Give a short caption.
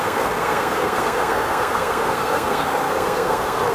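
Steady outdoor background hum and hiss.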